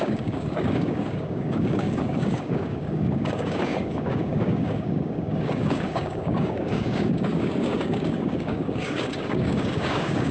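Wind buffeting the microphone over the rush of water along the bow of a moving boat, with a few brief splashy surges.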